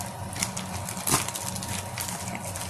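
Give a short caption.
Plastic poly mailer bag crinkling and rustling as it is worked open by hand.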